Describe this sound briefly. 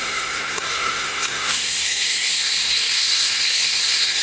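Reciprocating saw cutting through the steel shell of an air compressor tank to slice one end off.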